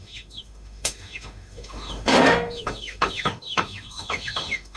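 Chickens clucking, with many short falling calls in quick succession and one louder call a little past two seconds in.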